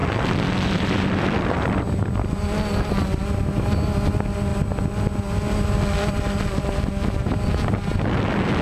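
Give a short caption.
DJI Phantom quadcopter's motors and propellers humming, picked up by the onboard GoPro.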